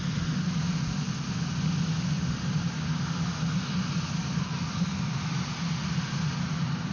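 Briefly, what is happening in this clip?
Marine One, a Sikorsky VH-3D Sea King helicopter, running on the ground with its turbine engines going: a steady high whine over a constant low drone.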